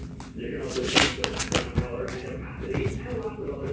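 Tarot deck being shuffled and handled by hand: a run of short card flicks and taps, with one sharp snap a little over a second in.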